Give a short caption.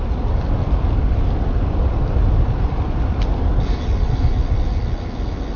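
Wind rushing and buffeting over the microphone while riding a road bicycle, with tyre noise on wet tarmac.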